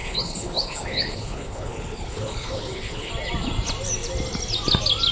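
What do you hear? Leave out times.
Small birds chirping and calling in quick repeated notes and trills, with insects and a faint steady high tone in the background and a few short clicks.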